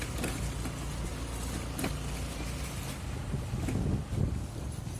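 Motor scooter running while being ridden, with wind buffeting the microphone. A couple of sharp clicks, the clearer one about two seconds in.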